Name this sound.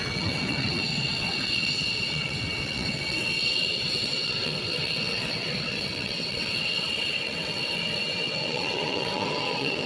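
jet engine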